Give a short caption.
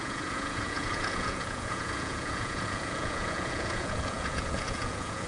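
Suzuki Gixxer motorcycle's single-cylinder engine running at a steady cruise on a rough farm track, with a low rumble of wind and road noise underneath.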